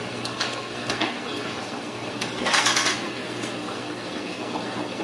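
Ragdoll kittens playing on a hard floor: scattered light clicks of paws and claws, with a short scratchy scrabble about two and a half seconds in, over a steady low household hum.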